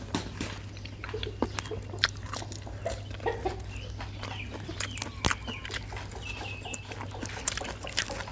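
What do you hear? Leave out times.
Close-up wet chewing, lip smacking and mouth clicks of a man eating a soupy raw pig's blood dish with offal and fresh herbs.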